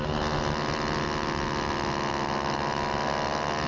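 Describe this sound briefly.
Onboard sound of a 110 cc racing kart engine running hard.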